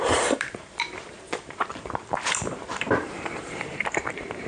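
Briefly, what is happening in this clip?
A person slurping creamy noodle soup from a ceramic Chinese soup spoon.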